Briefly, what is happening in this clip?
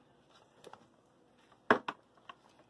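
Scattered light clicks and taps of a spoon and pot against a disposable aluminium foil pan as meat sauce is spooned and spread into it, with a few louder knocks, over a faint steady hum.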